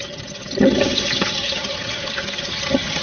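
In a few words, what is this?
frying food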